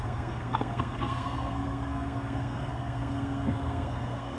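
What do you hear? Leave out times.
Steady low mechanical hum.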